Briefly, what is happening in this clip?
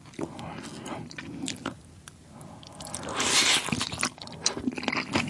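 Close-miked chewing of a mouthful of beef tartare bibimbap, with the raw beef and crisp vegetables crunching irregularly.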